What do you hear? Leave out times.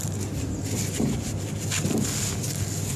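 A packed ball of sand and cement crumbling between the fingers, grains and crumbs pouring down onto loose sand, with a few sharp crunches standing out.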